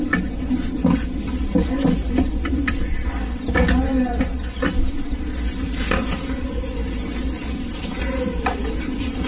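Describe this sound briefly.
Irregular light clicks and taps as an aluminium heatsink holding a TDA7297 audio amplifier IC is handled against a TV circuit board, over a steady low hum.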